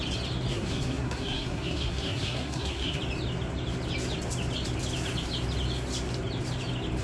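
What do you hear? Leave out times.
A brood of chicks peeping continuously, many short high chirps overlapping.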